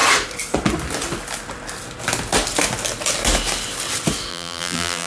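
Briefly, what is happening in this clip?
Handling of a trading-card box and its packaging: rustling, clicks and taps as the box is opened and a foam-wrapped encased card is set down.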